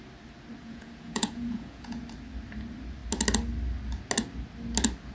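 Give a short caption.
Computer mouse clicking as dialog items are selected in a program.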